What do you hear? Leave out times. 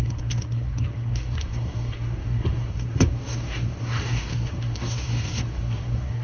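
Irregular light metallic clicks from a brass clock movement being handled and worked by hand.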